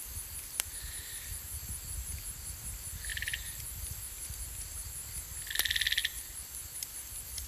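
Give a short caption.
Night insects chirring steadily in a fast, high-pitched pulse.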